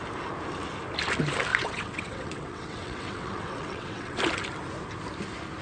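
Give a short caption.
A hooked pike splashing at the surface of the water as it is played on a fishing line.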